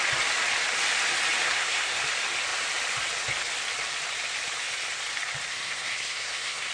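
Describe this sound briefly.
Tomatoes frying in hot oil with sautéed garlic.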